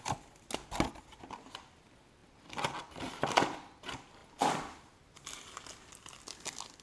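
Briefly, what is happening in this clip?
Foil trading-card pack wrappers being torn open and crumpled: irregular crinkling with several sharp, louder rips.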